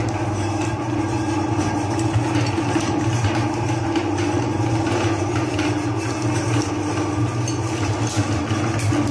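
Electric meat grinder's motor running with a steady hum as it grinds chocolate-coated ice cream cones, with a fine crackle of crunching through it.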